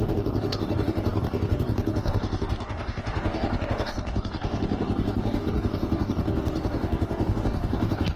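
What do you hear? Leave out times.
Kawasaki KLR 650 single-cylinder engine just after starting.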